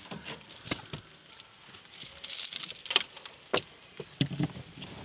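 Rustling of a nylon sleeping bag and bedding, with scattered light clicks and knocks from things being handled in a cramped space. The rustling is loudest about two seconds in.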